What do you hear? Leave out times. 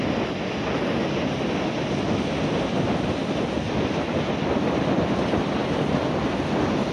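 River rapids: wide whitewater rushing and churning over rock ledges, a steady, unbroken rush of water.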